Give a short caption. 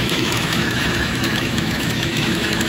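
HOn30 narrow-gauge model train running along the track, hauled by three small locomotives: a steady, faint whirr of their electric motors with light, rapid clicking of the wheels on the rails.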